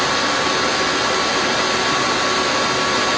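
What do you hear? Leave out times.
Countertop blender motor running steadily while blending a red tomato mixture.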